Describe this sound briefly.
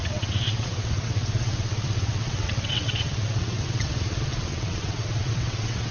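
A motor vehicle engine idling steadily, a low, even hum with a fine rapid pulse.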